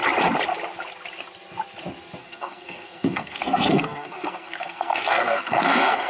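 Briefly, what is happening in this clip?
Water splashing in about five loud bursts as a hooked alligator thrashes at the surface beside an aluminium boat, with a few short sharp knocks between the bursts.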